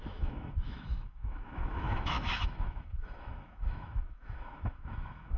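A mountain biker breathing hard in repeated puffs, with one loud exhale about two and a half seconds in, over a constant low rumble from the trail and wind on the microphone.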